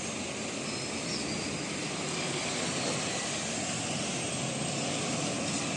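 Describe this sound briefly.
Road traffic with diesel buses passing.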